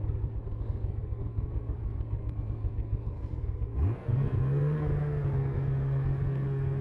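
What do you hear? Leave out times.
Snowmobile engine and track running along a snow trail.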